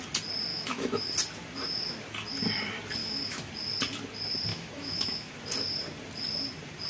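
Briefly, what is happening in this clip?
Close-up eating sounds: chewing and lip smacking, with fingers mixing rice and curry against steel plates. Behind them a cricket chirps in short, regular high chirps.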